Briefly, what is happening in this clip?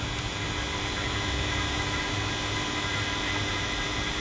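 Vacuum pump running steadily while it evacuates the heat pump's refrigerant circuit: a constant mechanical hum with hiss.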